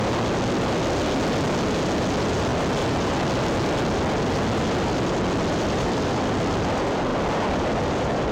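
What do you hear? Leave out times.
Dirt bike engines running at speed, buried under heavy wind buffeting on the microphone. The sound is very loud throughout.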